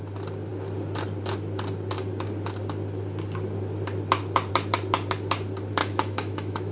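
Light clicks of a knitting needle tapping across a sound-collage board of metal can tabs, sequins and beads. The taps are scattered at first, then about halfway through they turn into a quicker run of about five clicks a second. A steady low hum runs underneath.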